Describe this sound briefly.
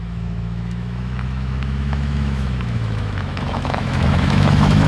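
Mercedes C-Class All-Terrain C220d's 2-litre four-cylinder diesel driving by on a dirt trail, its engine note steady and growing louder as the car comes close.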